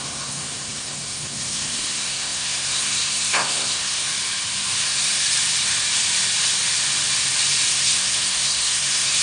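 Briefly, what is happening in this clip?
Raw chicken pieces sizzling on a hot propane flat-top griddle.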